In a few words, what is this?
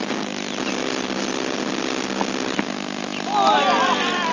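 players' shouts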